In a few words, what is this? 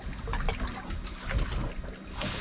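boat hull water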